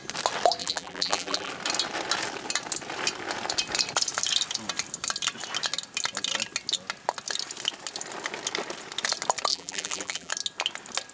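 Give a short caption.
Chips frying in hot sunflower oil, with a steady crackling sizzle.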